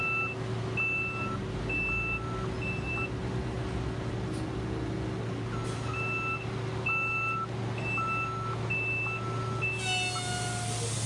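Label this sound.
truck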